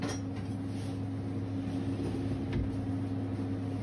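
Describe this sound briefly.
Kitchen utensils being handled.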